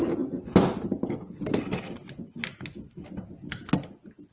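Plastic drywall nose adaptor being worked by hand onto the nose of a Makita impact driver: irregular clicks, taps and scraping of plastic against the tool's housing, the sharpest click about a second in.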